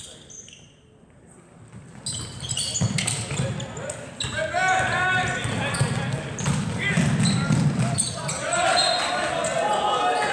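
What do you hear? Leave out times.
A basketball bouncing on a hardwood gym floor while the crowd chats in a large gym, during a free-throw stoppage.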